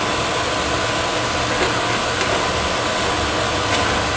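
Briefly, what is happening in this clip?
Steady background hum and hiss.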